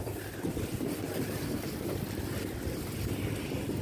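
Wind buffeting a handheld camera's microphone while walking: an irregular low rumble that rises and falls in gusts.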